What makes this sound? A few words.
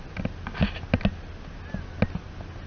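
chairlift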